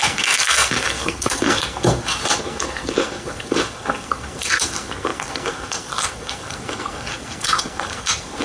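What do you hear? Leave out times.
Close-miked biting and chewing of crispy fried corn hard-shell tacos.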